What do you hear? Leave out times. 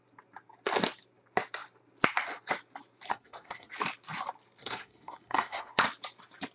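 Foil baseball card packs and plastic wrap crinkling and crackling in irregular bursts as sealed packs are handled and unwrapped, over a faint steady low hum.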